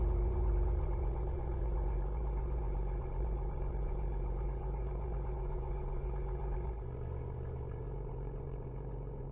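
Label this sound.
car engine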